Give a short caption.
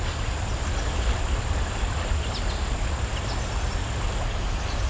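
Shallow stream ambience: a steady low rumble and hiss of running water.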